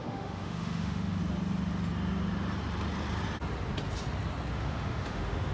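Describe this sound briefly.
Road traffic: a steady din of passing engines from auto rickshaws and cars.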